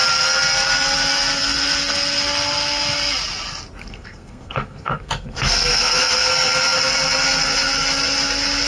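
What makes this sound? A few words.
electric screwdriver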